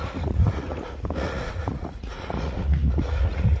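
Outdoor ambience dominated by a low rumble of wind on the microphone, with a few faint clicks and crunches scattered through it.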